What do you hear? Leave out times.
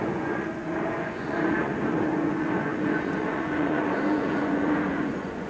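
Fixed-wing aircraft engine drones steadily, its note slowly sinking in pitch as it passes.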